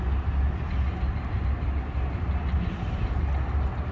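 Parked jet fuel truck's diesel engine idling with a steady low rumble.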